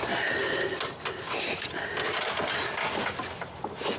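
A gloved hand working a plastic coolant elbow and rubber hoses into place: irregular small clicks, taps and rustling.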